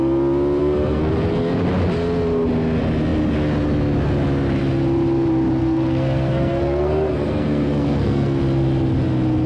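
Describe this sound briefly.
Ducati Panigale V4's V4 engine through an Akrapovič GP exhaust, heard from the rider's seat while riding. The engine note falls and rises again several times as the throttle is closed and opened.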